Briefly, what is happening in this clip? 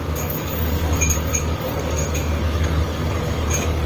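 Honda 250 hp four-stroke outboard motors running at idle with a steady low rumble.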